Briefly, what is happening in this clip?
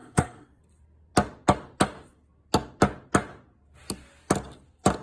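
A hammer driving nails through a metal bracket into a wooden block: about a dozen sharp strikes, in quick groups of three with short pauses between the groups.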